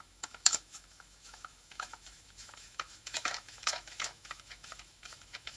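Small screwdriver turning screws into the plastic housing of a Saeco coffee machine's brew group. Irregular light clicks and ticks of metal on plastic and plastic parts being handled, the sharpest near the start.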